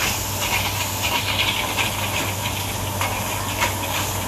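Noodles sizzling in a hot wok over a steady hiss, with a metal spatula repeatedly scraping and clicking against the wok as the char koay teow is stir-fried.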